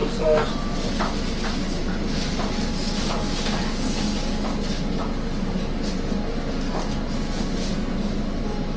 Wayne, Indianapolis, IN, USA - Chinese Restaurant
Binaural recording inside a Chinese restaurant.
16 January